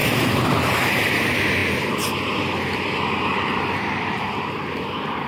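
A motor vehicle passing on the road, loudest at the start and then fading steadily as it drives away.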